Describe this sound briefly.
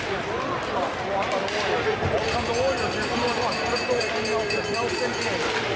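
Ice hockey arena game sound: a steady mix of voices from the crowd and players, with scattered knocks of sticks and puck.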